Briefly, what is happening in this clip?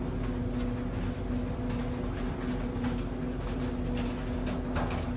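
Fishing vessel's engine running with a steady drone and low rumble, with scattered short knocks and clicks over it.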